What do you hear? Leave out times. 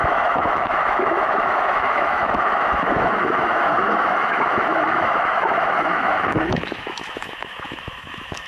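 Muffled underwater noise picked up by a camera in a waterproof housing: a steady hiss with small bubbling clicks.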